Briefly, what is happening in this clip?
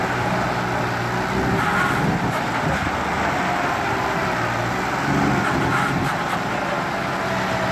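Two John Deere 5310 tractors' three-cylinder diesel engines running steadily under heavy load as they pull against each other, rear tyres spinning in loose soil.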